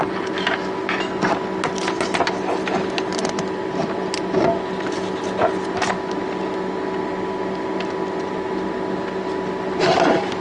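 Scattered clicks, taps and rattles of a multimeter's test probes and leads being handled and set against a power supply plug, over a steady electrical hum. A brief rustle comes near the end.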